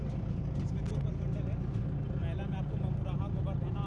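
Engine of an open-top safari vehicle running steadily while driving along a dirt track, with voices talking over it in the second half.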